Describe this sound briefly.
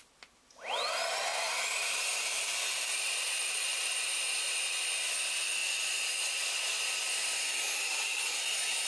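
Baseus A3 cordless car vacuum running in blower mode, blowing dust out of a computer case.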